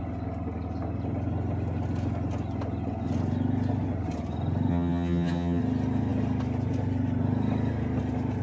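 A vehicle's engine running steadily, with road noise, its tone shifting slightly about halfway through.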